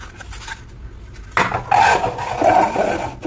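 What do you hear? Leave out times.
Clicks, taps and small knocks of miniature furniture being handled and set down: a black metal-framed bar counter and metal-legged stools with wooden seats. Single knocks are scattered through.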